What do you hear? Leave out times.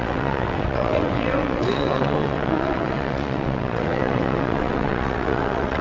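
Indistinct chatter of people nearby over a steady, noisy background din.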